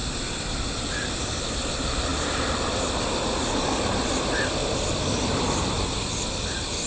五福橋, 五結鄉利澤村 - Night of farmland
Night of farmland, Traffic Sound, Birds, Frogs
Zoom H6 MS+ Rode NT4